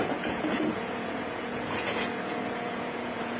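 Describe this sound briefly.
Bubble wrap crinkling and rustling in short crackly bursts as it is folded around a small cardboard box.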